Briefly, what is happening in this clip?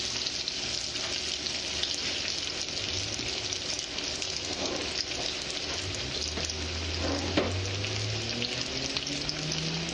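Breaded bluegill fillets pan-frying in oil heated to about 360 degrees over medium-high heat: a steady, dense sizzle and crackle.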